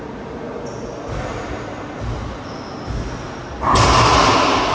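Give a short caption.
Racquetball play in an enclosed court: a few soft thuds.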